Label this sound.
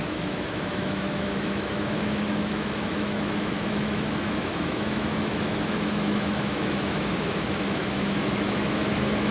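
construction vehicle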